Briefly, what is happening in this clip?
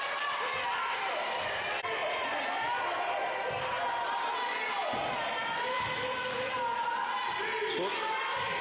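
A basketball being dribbled and bounced on a wooden gym floor, with short repeated thumps, under steady shouting and calling from players and spectators in a large, echoing gym.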